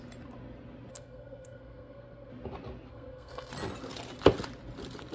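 Small metal clicks and clinks as a washer and retaining clip are fitted onto the clutch drum shaft of a chainsaw, mostly in the second half, with one sharp click a little past the middle the loudest.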